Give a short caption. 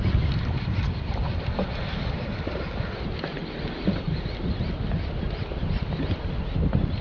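Wind rumbling on the microphone over water lapping against a drifting fishing boat, with a few sharp clicks from handling a baitcasting reel.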